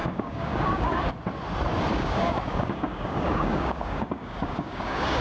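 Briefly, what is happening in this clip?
Aerial firework shells bursting one after another, a dense run of booms and crackle, heard through a heavy low rumble of wind on the microphone.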